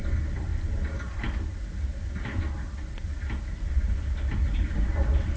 Chania 731 00, Crete, metallic fence
metallic fence in a vineyard. contact microphones
7 May 2019, 14:30